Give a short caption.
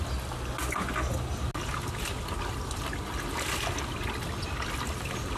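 Cleaver chopping bok choy on a wooden chopping board.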